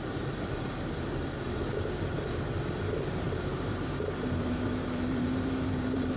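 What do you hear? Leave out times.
Steady vehicle running noise.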